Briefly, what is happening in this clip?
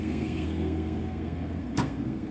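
Komatsu mini excavator's diesel engine running steadily while it digs, with a few sharp knocks.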